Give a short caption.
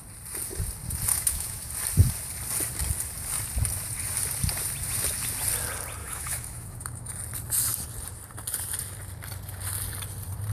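Footsteps and rustling through dry leaf litter and brush, a string of irregular crunches and snaps as someone walks a wooded path.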